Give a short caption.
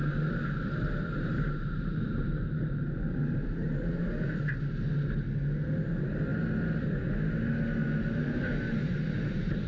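Ice racing car's engine, heard on board, running hard under changing throttle, its note rising and falling as the car drives through the corners of an ice track.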